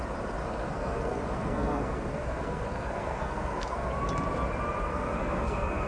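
Four Rolls-Royce Trent 500 turbofans of an Airbus A340-600 spooling up for takeoff: a steady rumble, with a whine that rises in pitch from about one and a half seconds in and then holds.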